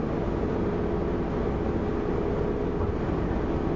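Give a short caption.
Cabin sound of a 2001 Nova Bus RTS under way: its Detroit Diesel Series 50 inline-four diesel runs with its note rising and falling with speed over a steady road rumble.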